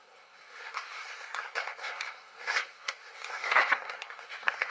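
Sheets of paper rustling and shuffling as they are leafed through, starting about half a second in, with irregular crackles and light taps.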